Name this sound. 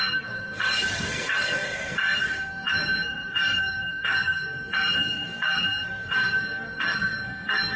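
train bell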